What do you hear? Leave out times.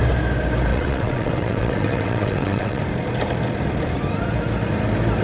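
Kawasaki Z900's inline-four engine heard from the rider's seat, its pitch climbing and dropping in steps as the bike accelerates, eases off and changes gear, over a steady rush of riding noise.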